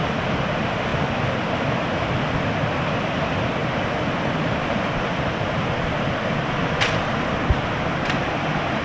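Rushing water of a small river pouring over rocks in a white-water cascade, a steady full rush. Two short sharp clicks and a dull knock sound near the end.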